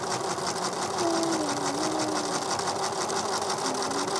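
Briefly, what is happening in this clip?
Computerized sewing machine running steadily, sewing a decorative maple-leaf pattern stitch with a fast, even needle rhythm.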